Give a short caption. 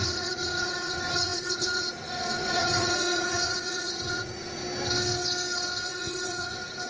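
CNC stone-carving router's spindle cutting into a white stone slab with a fine carving bit under coolant spray: a steady whine over a loud, high hiss of cutting.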